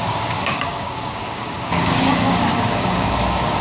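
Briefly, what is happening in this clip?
Street noise of motor traffic running and passing.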